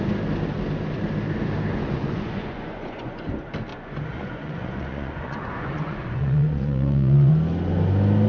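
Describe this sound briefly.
Moskvich-403's M-412 four-cylinder engine, breathing through a freshly fitted Weber carburettor, heard from inside the cabin on the move. The engine note climbs in pitch in several runs, broken by gear changes, as the car accelerates along the highway.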